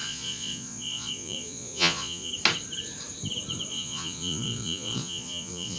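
Crickets chirping in quick repeated trains of short pulses, over a steady high whine. Two sharp clicks come about two and almost two and a half seconds in.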